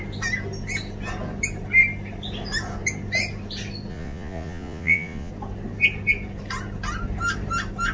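Male Eurasian bullfinch singing: a string of short squeaky and whistled notes with small clicks, pausing for about two seconds around the middle before going on.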